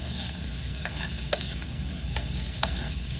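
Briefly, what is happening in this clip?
Food frying in a pan: a faint, steady sizzle with scattered light pops and clicks.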